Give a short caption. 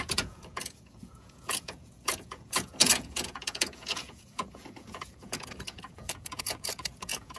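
Hand ratchet wrench unscrewing the nut of a 2012 Chevy Volt's front stabilizer link, with the stud held fast by locking pliers.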